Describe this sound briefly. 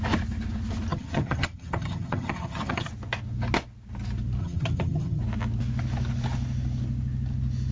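Scattered clicks, taps and rattles of plastic engine and splash-shield covers being handled and clipped into place by hand.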